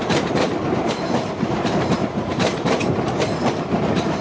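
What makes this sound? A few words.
electric train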